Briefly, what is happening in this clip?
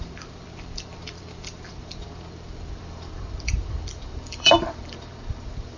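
Someone chewing jalapeños close to the microphone: soft, scattered wet mouth clicks.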